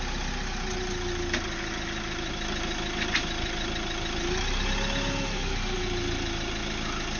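Chausson motorhome's diesel engine idling steadily while the vehicle stands parked. A faint click comes about one and a half seconds in and a sharper click a little under three and a half seconds in.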